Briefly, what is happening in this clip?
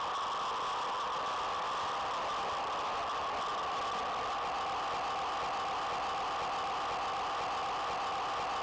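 Model train locomotive running on its track close to the microphone: a loud, steady drone from its motor and wheels.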